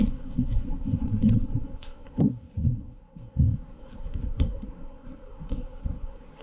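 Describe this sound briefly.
Hand-work noise on a Shimano TLD 50LRS fishing reel being taken apart: tweezers and small metal parts clicking against the reel, with rubbing and knocking as the reel is handled.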